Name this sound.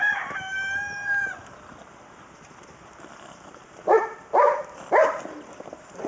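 rooster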